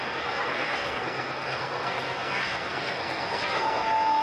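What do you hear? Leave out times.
Passenger train running across a bridge: a steady rumble of wheels on rail with a faint clickety-clack. The locomotive's horn sounds two long blasts of several notes at once.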